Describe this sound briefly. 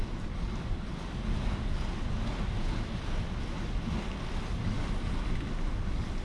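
Steady wind rumble on the microphone of a camera carried while cycling, with faint street noise beneath it.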